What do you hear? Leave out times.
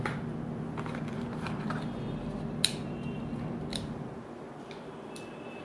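Light clicks and rustles of hands handling phone-box accessories, a charger and a coiled, plastic-wrapped USB cable, in a cardboard tray.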